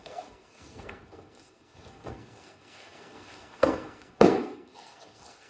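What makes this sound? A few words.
body fall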